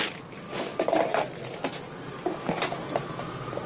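Clear plastic bag crinkling as a vegetable slicer is pulled out of it, loudest at the start and dying down about half a second in. Light clicks and knocks of the plastic slicer being handled follow.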